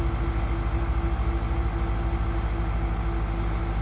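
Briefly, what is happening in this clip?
A 2000 Terex RT 175 rough terrain crane's diesel engine running steadily.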